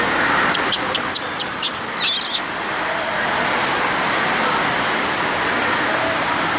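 Steady background road-traffic noise, with a quick run of about six sharp clicks followed by a short hissing burst, about a half to two and a half seconds in.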